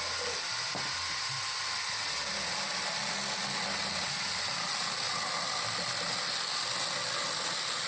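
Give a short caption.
Small electric mini chainsaw running steadily with its chain cutting into a block of wood.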